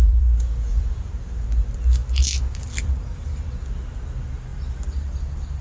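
Wind buffeting the microphone outdoors: a low rumble that rises and falls unevenly, with two short high chirps about halfway through.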